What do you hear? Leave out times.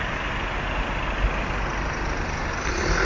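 Road traffic passing on a street: cars going by with tyre noise that swells and fades, over a patchy low rumble.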